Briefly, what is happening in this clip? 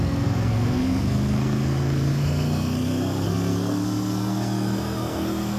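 Pro street gas pulling trucks' engines at full throttle, dragging a pulling sled.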